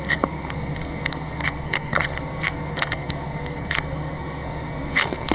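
Handheld camera handling noise: scattered short clicks and taps, about ten of them, over a steady low electrical hum, with the loudest pair near the end.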